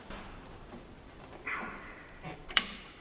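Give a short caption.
A few sharp metal clinks of hand tools on the thermostat housing bolts of a John Deere 2630 tractor.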